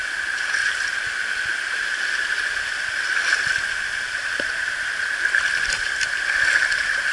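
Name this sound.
river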